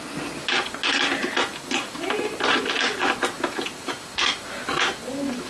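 Irregular clicks and taps of hardware being handled: hands working bolts, washers and a metal bracket on the underside of an office chair seat during assembly. The sharpest clicks come about half a second in and again near the end.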